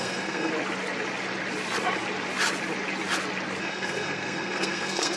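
Hinged metal lid of a bellows bee smoker snapped shut with a single sharp clank near the end. A faint steady hiss and a few light ticks come before it.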